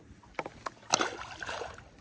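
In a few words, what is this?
fish splash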